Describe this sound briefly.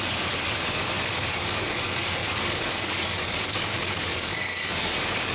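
Last-sanding machine running, its coarse 24-grit, 3-inch belt grinding a wooden shoe last pressed against the drum, over a steady motor hum.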